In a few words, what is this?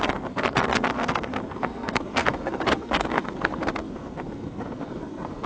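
wind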